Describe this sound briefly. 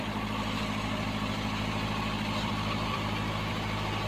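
Perkins diesel engine of a 20 kVA canopy generator set running at a steady speed, a constant low hum.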